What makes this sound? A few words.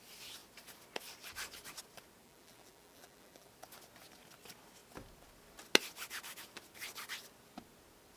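dough handling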